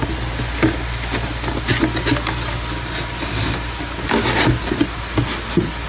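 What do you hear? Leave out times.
Cardboard shoebox being handled and opened, with the sneakers lifted out: irregular knocks, scrapes and rustles over a steady low hum.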